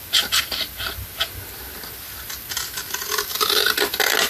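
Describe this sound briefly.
Scissors cutting through cardstock.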